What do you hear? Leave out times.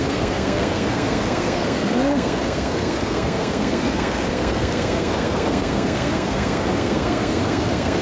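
Mountain stream swollen into a flood by days of typhoon rain, its white water rushing over rocks in a steady, loud, unbroken noise.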